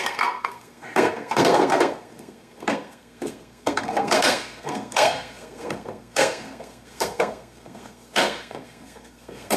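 Hard plastic parts of a Big Boss Swirlio frozen-fruit maker clicking, knocking and scraping against each other as they are fitted and twisted together on their threads. The knocks come irregularly, about a dozen, some with a short scrape.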